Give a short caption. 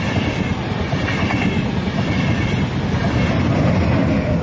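ÖBB railjet passing at speed, driving trailer first and pushed by a class 1116 Taurus electric locomotive: a loud rush of wheels on rails with a rhythmic clatter.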